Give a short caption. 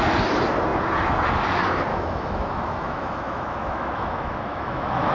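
Motorway traffic: lorries and cars passing one after another.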